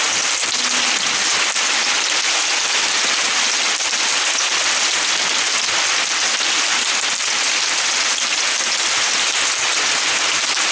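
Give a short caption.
Steady rain falling on trees, leaves and the ground: an even hiss dotted with many small drop ticks.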